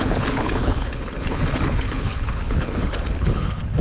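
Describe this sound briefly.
Wind buffeting the microphone of a mountain bike riding fast downhill, with the tyres crunching over loose stones and the bike knocking and rattling over rocks and bumps.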